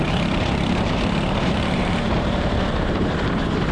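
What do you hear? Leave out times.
An 18 hp super kart's engine running hard at racing speed, heard onboard, its pitch rising and falling a little as the kart brakes and accelerates.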